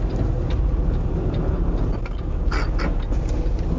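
Semi-truck's diesel engine running with a steady low rumble while the truck moves slowly, heard from the cab. A couple of short rattles come about three seconds in.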